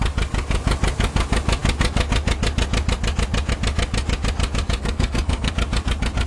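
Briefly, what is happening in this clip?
John Deere 620 tractor's two-cylinder engine running steadily with a fast, even beat, driving the threshing machine by belt.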